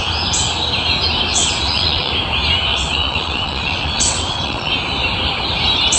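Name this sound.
diesel locomotive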